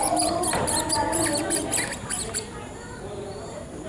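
An animal's rapid, high-pitched squeaky chirps, several a second, stopping about two and a half seconds in.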